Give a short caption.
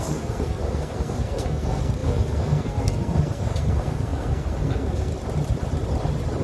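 Wind buffeting the microphone over the steady low rumble of a small fishing boat's engine.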